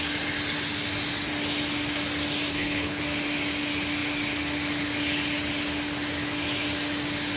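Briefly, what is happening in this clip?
Aschersleben SZ 2000x1500x9000 guideway grinding machine running with its tilted grinding head at work: a steady hum under a constant hiss of the wheel grinding an angled slideway on a machine-bed casting.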